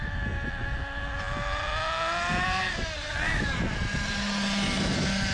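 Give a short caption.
Thunder Tiger EB4 S2.5 nitro buggy's .28 glow engine running on half-throttle bursts during break-in, set rich.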